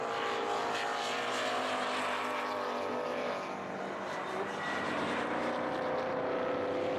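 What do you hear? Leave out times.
Historic racing cars' engines passing at full throttle, several at once, the pitch climbing repeatedly and dropping at each gear change.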